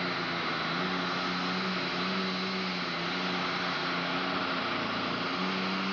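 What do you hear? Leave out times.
Super stock pulling tractor's engine at full throttle, pulling the weight sled down the track.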